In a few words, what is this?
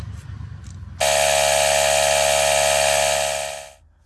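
tire inflator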